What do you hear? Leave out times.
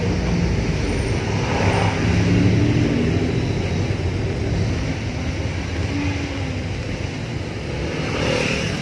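Toyota Wigo's engine running while the car is driven, over steady road noise. The revs rise and drop several times as it accelerates.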